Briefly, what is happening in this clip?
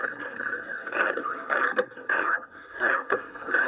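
Steady noise of a small boat at sea, with irregular knocks and splashes.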